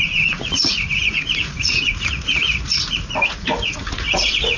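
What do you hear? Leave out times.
A brood of ten-day-old broiler chicks peeping without pause, many short high chirps overlapping, with frequent sharp taps scattered through it.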